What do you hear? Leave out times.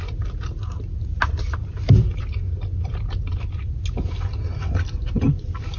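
A person chewing food close to the microphone, with small mouth sounds and light clicks from a plastic spoon and paper bowl, over a steady low hum.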